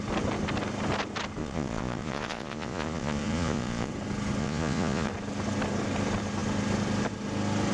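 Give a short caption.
A boat's engine running steadily underway.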